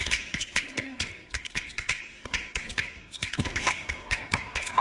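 Tennis rally on an indoor hard court: sharp pops of rackets striking the ball, with the players' quick footsteps and short shoe squeaks between the strokes.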